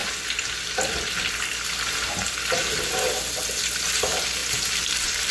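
Chicken pieces, green pepper and onion sizzling steadily in a nonstick pan over high heat, stirred with a wooden spatula that scrapes and taps lightly against the pan. The sound cuts off suddenly near the end.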